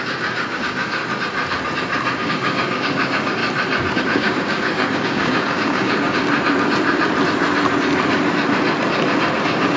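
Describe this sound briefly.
HO scale Märklin model passenger trains running along the track.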